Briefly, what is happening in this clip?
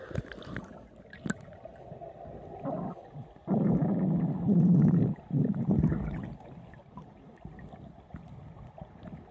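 Exhaled bubbles from scuba divers' regulators, heard underwater.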